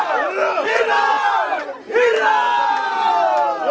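A crowd of people cheering and shouting together in two long, drawn-out swells, the voices falling in pitch as each one ends.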